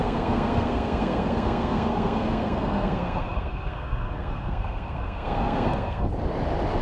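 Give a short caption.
Wind rushing over the camera microphone during paraglider flight: a loud, steady rumble that dips briefly a few times.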